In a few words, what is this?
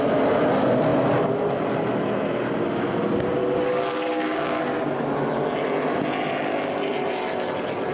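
race car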